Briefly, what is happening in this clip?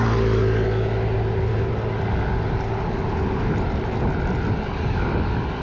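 Loud, steady wind rush buffeting the camera microphone on a moving road bike.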